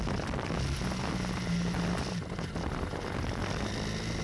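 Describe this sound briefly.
BMW F800R's parallel-twin engine running under way as the motorcycle is ridden, with wind buffeting the microphone.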